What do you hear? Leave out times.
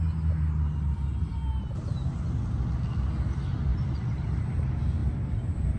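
Outdoor ambience.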